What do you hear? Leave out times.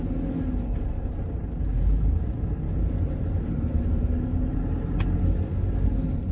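Car cabin noise while driving slowly over a rough, potholed dirt road: a steady low rumble of engine and tyres.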